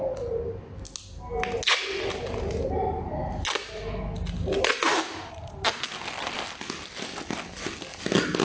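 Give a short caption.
Clear plastic packing tape being pulled off its roll in repeated crackling rips and wound around a plastic mailer bag, with the plastic crinkling between pulls.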